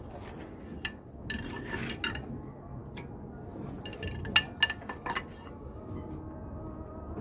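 Sharp metallic clinks of a long breaker bar and socket on the crankshaft pulley bolt of a JCB 444 diesel engine, as the engine is turned over by hand to bring number one cylinder up for locking the fuel pump timing. One cluster of clinks comes about one and a half seconds in and another near five seconds in.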